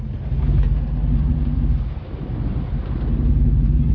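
Boat engine running steadily, a low hum under wind noise on the microphone.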